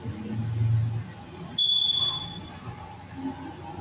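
A single high ping about two seconds in, starting suddenly and fading away over about a second, over a quiet room with a faint low rumble in the first second.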